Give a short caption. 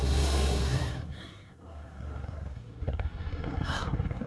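A dragon roars.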